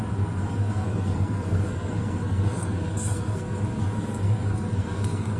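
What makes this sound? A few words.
hum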